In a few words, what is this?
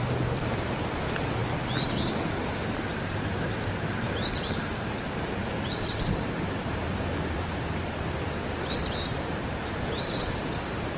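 bird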